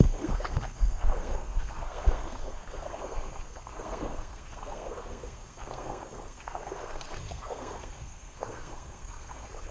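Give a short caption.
Wading steps through shallow bay water.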